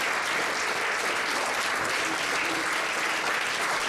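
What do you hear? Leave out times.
A large congregation applauding steadily and without a break, a long run of sustained clapping.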